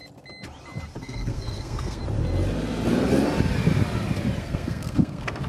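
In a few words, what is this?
car engine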